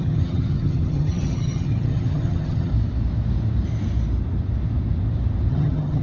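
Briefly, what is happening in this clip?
Autorack freight cars rolling past, a steady low rumble of steel wheels on the rails.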